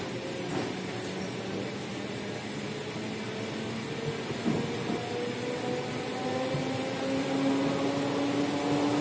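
Electric suburban train running, with wheel and car rumble inside the vestibule. From about halfway, the traction motors whine, rising steadily in pitch as the train gathers speed.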